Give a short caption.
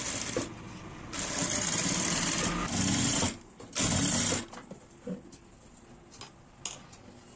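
JACK industrial sewing machine stitching through embroidered blouse fabric in three short runs, the last one the loudest.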